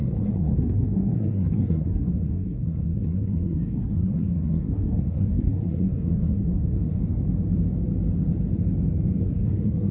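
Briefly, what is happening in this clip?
Steady low rumble of jet engines and airflow inside the cabin of an Airbus A320neo climbing after takeoff.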